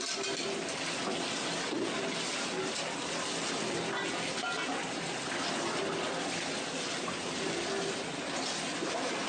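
Water splashing and sloshing as aluminium pressure cooker bodies are dunked, rinsed and emptied in a drum of water, with occasional sharp clinks of the metal pots knocking together or being set down.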